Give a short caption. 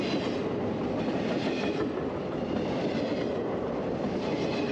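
Freight train cars, tank cars and autoracks, rolling past on the rails.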